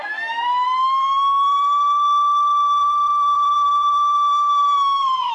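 Police car siren wailing loudly: a long held high tone that drops quickly and sweeps back up, once just after the start and again at the end.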